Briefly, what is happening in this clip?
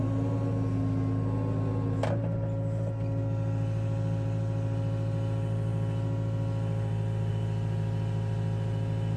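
Excavator's diesel engine running steadily, heard from the operator's seat, as the machine lowers concrete blocks hung on chains from its bucket.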